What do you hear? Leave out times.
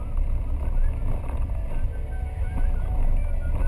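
A 4x4 driving slowly on a rough dirt track, heard from inside the cab: a steady low rumble of engine and tyres.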